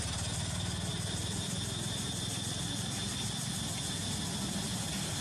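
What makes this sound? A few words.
motorcycle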